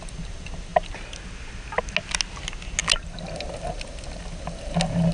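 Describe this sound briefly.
Underwater ambience heard from below the surface: a low, muffled wash of water with scattered sharp clicks.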